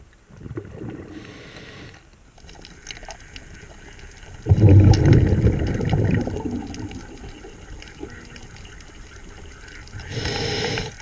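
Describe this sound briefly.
A diver breathing through a regulator underwater.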